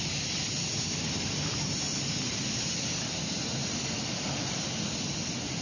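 Sea surf washing onto a rocky shore: a steady hiss with a low rumble underneath, and no single wave standing out.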